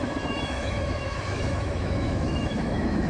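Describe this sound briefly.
Freight train cars rolling past close by. The wheels on the rails make a loud, steady rumble, with high, steady squealing tones from the wheels over it.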